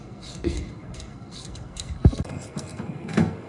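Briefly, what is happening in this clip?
Kitchen preparation sounds: a run of short scrapes and clicks of utensils and food being handled.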